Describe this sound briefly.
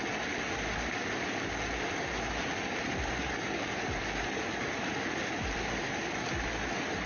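A waterfall pouring down close by, a steady rushing hiss of falling water, with irregular low thumps of spray or wind on the microphone.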